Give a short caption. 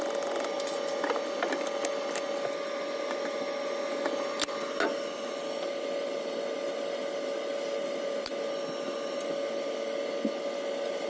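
Aluminium Bialetti Moka Express pot being handled on a gas stove: scattered sharp metal clicks and clinks.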